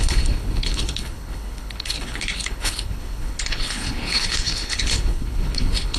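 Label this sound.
pencil sharpener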